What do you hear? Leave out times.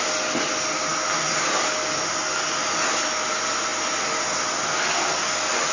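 Miele S5 Cat & Dog canister vacuum cleaner running steadily with its turbo brush head being pushed back and forth over a rug: an even rush of air with a steady whine running through it.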